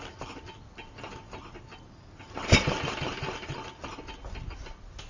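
Katsura H3 stationary engine on glow fuel being rope-started: the recoil starter is pulled, then about two and a half seconds in the engine fires with one sharp bang and runs unevenly for a couple of seconds before dying away.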